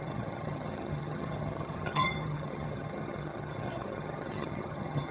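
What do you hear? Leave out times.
Spoons and forks clinking against plates at a meal.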